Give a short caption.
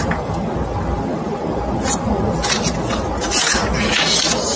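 Origami paper handled and creased by hand: faint rustling with a few short, sharp paper crackles.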